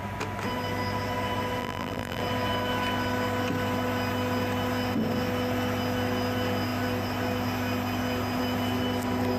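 Stepper motor of a homemade 3D printer's Z-axis whining steadily as it turns the two threaded rods through a closed-loop timing belt, back-driving the idle motor on the other side. The whine starts about half a second in over a low steady hum, with two light knocks near the middle.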